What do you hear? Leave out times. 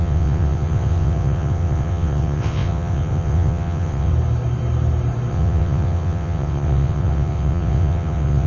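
Steady low hum, with a few faint clicks.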